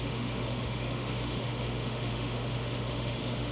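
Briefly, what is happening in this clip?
Onions frying in a skillet, a steady sizzle over a low hum.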